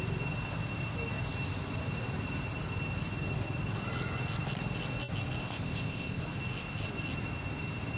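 Forest insects: a steady high-pitched drone with trains of rapid chirps, over a low rumble. A single sharp click about five seconds in.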